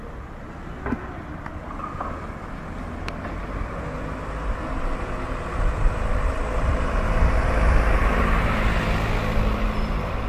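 Street ambience with a motor vehicle passing close by: a rumbling road noise that builds over the second half and is loudest near the end.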